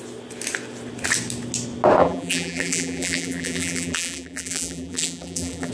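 Screw cap being twisted off a small cobalt-blue glass jar: a run of irregular crackling clicks and snaps, with one louder knock about two seconds in.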